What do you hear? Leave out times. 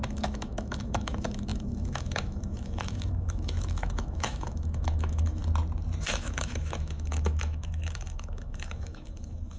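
Fingernails tapping and scratching on a wrapped chocolate bar: quick, irregular clicks with the plastic wrapper crinkling, picked up close on a small microphone.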